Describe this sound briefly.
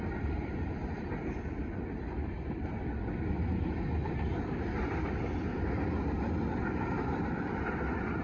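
Freight train cars rolling past close by: a steady, dense rumble and rattle of steel wheels on the rails.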